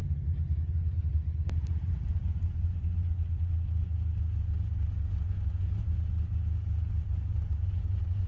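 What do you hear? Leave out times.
Steady low rumble of a car heard from inside its cabin.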